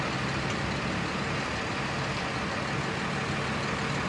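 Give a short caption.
A truck engine idling steadily, with a constant running noise and no change in speed.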